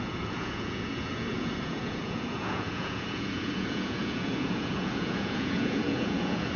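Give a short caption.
Intermodal freight train's container wagons rolling past at speed close by.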